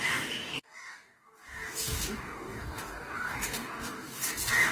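Crows cawing now and then, with the sound cutting out to near silence for about a second, a second in.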